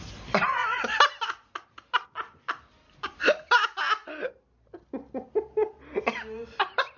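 A young man laughing hard in two long runs of quick bursts, with a short lull in the middle.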